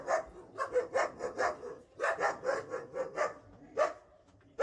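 German Shepherd puppies barking in quick runs of several barks each, then single barks about four seconds in and near the end.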